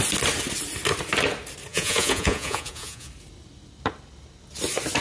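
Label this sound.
paper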